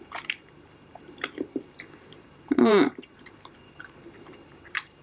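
A person biting and chewing spicy Sichuan-pepper chicken feet: scattered wet smacks and small crackling clicks of skin and cartilage. One short vocal sound from the eater about two and a half seconds in.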